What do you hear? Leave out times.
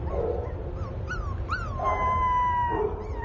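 Pinscher puppy whining and crying for its absent mother.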